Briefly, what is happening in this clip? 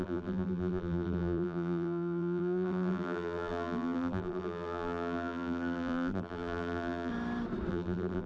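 Ford Fiesta Pikes Peak race car's engine heard from inside the cabin, driven hard around a circuit. It revs up through the gears in repeated rising sweeps, and the pitch drops sharply at each quick gear change. Between the sweeps the revs fall back where the car slows for corners.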